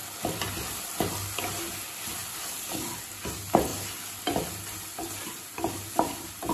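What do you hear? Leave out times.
Chopped vegetables with freshly added turmeric and chilli powder sizzling in oil in a kadai, sautéed with a wooden spatula. A steady frying hiss throughout.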